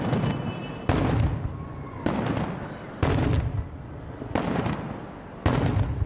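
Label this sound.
fireworks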